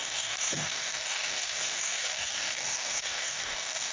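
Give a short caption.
Onions and moringa leaves sizzling in hot oil in a steel pot, a steady frying hiss. A steel ladle knocks against the pot a handful of times as the leaves are stirred in.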